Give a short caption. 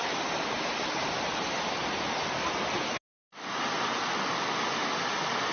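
Muddy floodwater rushing down a street in a heavy rainstorm: a steady, even rush of water noise.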